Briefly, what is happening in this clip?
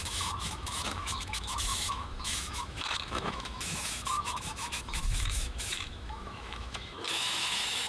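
Aerosol spray can in use: scattered sharp clicks and knocks.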